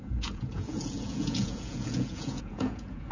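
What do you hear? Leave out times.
Soft wet squishing of a child's hand mashing tofu in a ceramic bowl.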